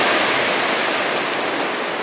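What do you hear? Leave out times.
Ocean surf breaking and washing over coastal rocks.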